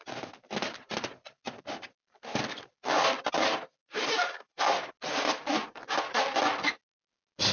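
Hands squeezing and rubbing a filled rubber balloon: a string of short squeezing and rubbing sounds, two or three a second, loudest about three and a half seconds in.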